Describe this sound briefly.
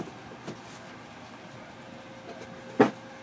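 Trading cards being handled and stacked on a tabletop: quiet rustling with a few short, sharp taps as the stacks are set down.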